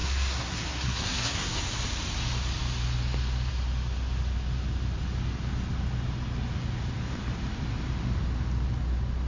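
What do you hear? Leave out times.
Road traffic on a rainy city street.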